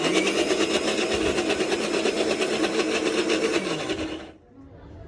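Electric mixer grinder running, its steel jar grinding soaked moong dal into a coarse batter. The motor starts with a short rise in pitch, runs steadily for about four and a half seconds, then is switched off and winds down.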